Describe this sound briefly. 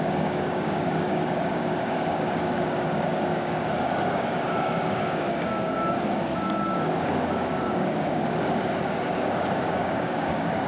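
Hyundai tracked skid steer's diesel engine running under load while grading, its pitch rising and falling as it works.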